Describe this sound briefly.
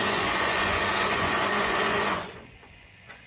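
Small Kärcher K Mini electric pressure washer running, its water jet spraying the aluminium hull of the dinghy.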